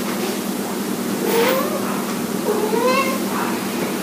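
Two faint, short rising cries over quiet room tone, the first about one and a half seconds in and the second about a second later.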